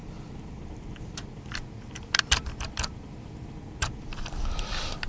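Plastic strainer basket being screwed by hand onto the Teflon-taped threads of a SHURFLO RV water pump head: scattered light plastic clicks and ticks, with a rubbing, scraping hiss in the second half. A brief rush of noise comes right at the start.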